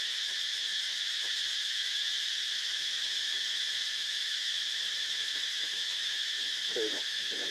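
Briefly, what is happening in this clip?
Steady, unbroken insect chorus of high-pitched droning, with a few short pitched calls breaking in now and then.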